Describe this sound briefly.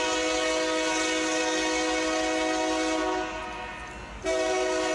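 Union Pacific SD70ACe locomotive No. 4141's multi-note air horn blowing a chord as the train approaches a grade crossing: one short blast.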